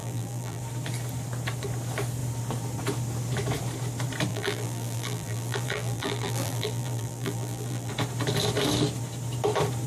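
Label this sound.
hardware handling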